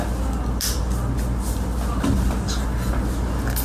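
A single sharp click about a second in, then a couple of faint knocks, over a low steady room hum.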